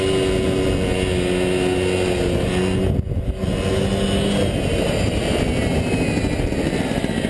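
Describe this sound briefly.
Moped engine running at steady revs while riding.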